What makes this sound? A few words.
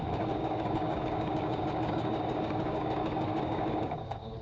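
sewing machine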